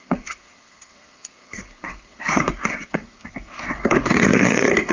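Scissors slitting the packing tape on a cardboard shipping box: light taps and handling clicks, then a loud ripping scrape near the end that comes in two pushes, the first about a second long.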